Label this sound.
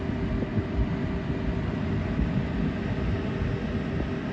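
fireworks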